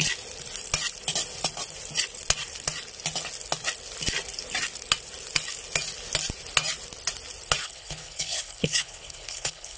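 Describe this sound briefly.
Garlic and sliced red onion sizzling in a little oil in an aluminium wok, stirred with a metal spatula that scrapes and clinks against the pan.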